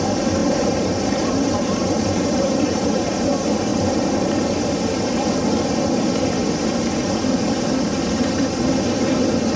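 Steady outdoor background noise, an even hum and hiss with no distinct event standing out.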